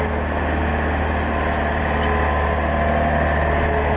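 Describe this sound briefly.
Bobcat Toolcat 5600 utility machine's diesel engine running steadily with a deep hum while it works a grapple on a log.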